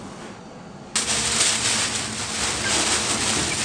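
Rice-milling machine running with a loud, steady, hiss-like grinding noise that starts suddenly about a second in.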